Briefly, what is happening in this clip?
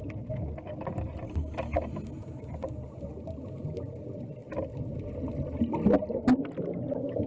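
Underwater sound as a scuba dive begins.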